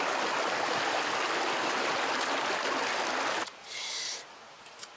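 Steady rush of a shallow rocky stream, which cuts off abruptly about three and a half seconds in; a short soft hiss follows just after.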